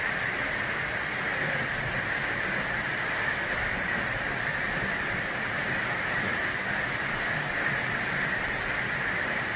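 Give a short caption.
Waterfall pouring down a rock face and splashing into its pool: a steady rush of falling water that never lets up.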